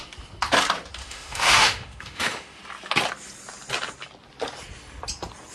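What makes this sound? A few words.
footsteps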